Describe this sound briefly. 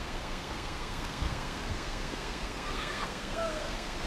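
Steady rushing of a fast, swollen creek, heard as an even wash of noise.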